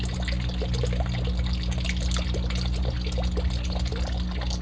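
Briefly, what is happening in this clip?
Water pouring and trickling steadily into a garden pond from its pipe outlet, with a steady low hum underneath.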